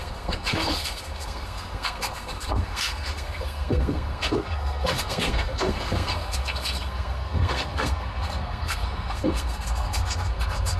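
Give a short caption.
Irregular light clicks and taps from gloved hands and a resin brush working wet chopped strand mat onto a fiberglass mold, over a steady low hum.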